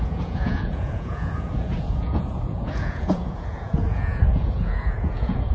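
Crows cawing repeatedly, about every half second, over the low rumble of passenger coaches rolling past on the track, with a few sharp wheel clicks.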